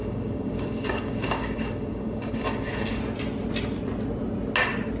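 Chef's knife slicing a red bell pepper on a wooden cutting board: light, irregular taps of the blade on the board, with one sharper knock near the end.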